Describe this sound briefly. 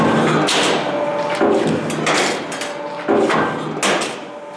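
Electromechanical guillotine shear (Cidan Rapido) cutting narrow strips off sheet metal stroke after stroke.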